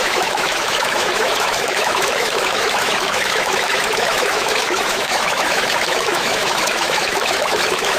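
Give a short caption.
Steady, even rushing sound of flowing water, like a stream, serving as the masking track of a subliminal audio.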